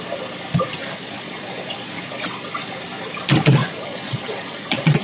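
A few light taps and knocks of hands and painting tools against a plate and the craft table, with a louder pair about three seconds in.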